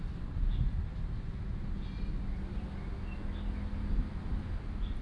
桃園八德埤塘生態公園, Bade Dist. - Birds and thunder sound
walking In the park, Dog sounds, Birds sound, Traffic sound, thunder sound, Tourists